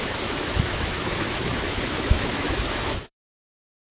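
Steady hiss of background noise with a couple of faint low bumps. A little over three seconds in it cuts off abruptly to dead silence, an edit in the sound track.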